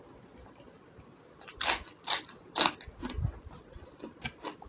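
Crispy fried food being crunched close to the microphone: three loud crunches in quick succession about two seconds in, then fainter crackles and clicks.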